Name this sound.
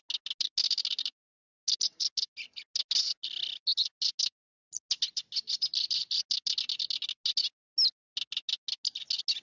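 songbird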